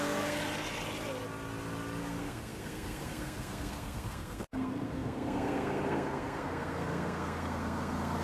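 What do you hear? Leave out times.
Performance car engines accelerating hard in highway roll races, heard from inside one of the cars. The engine notes climb and step down at each gear change, over steady road noise.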